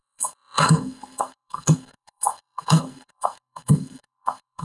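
Bowman Draft paper baseball cards being flipped one at a time through a hand-held stack, giving faint clicks and taps about once a second.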